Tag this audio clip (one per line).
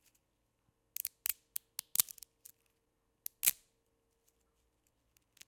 breaking
tree
branch